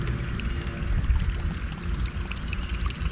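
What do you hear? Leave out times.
Water splashing and gurgling over a low, fluctuating wind rumble on the microphone.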